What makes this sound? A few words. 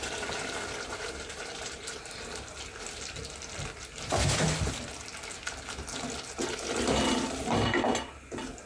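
pouring and stirring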